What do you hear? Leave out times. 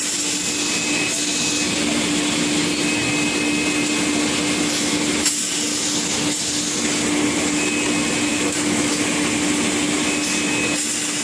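Steady running noise of sanding-belt production machinery: a constant motor hum under an even rushing noise, with a faint high whine that comes and goes several times.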